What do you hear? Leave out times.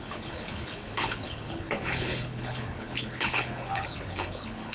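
Eating sounds: sharp clicks and taps of metal spoons against ceramic plates, with mouth sounds of chewing.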